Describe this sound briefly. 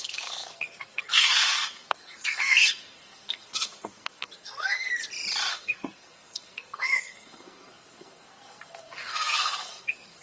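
A colony of birds that nest in hanging woven nests, calling together: waves of loud, varied chattering and squawking calls with quick sliding notes, broken by short lulls.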